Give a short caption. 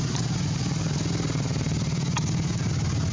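Steady low rumble of a motor vehicle engine running, with a couple of faint clicks.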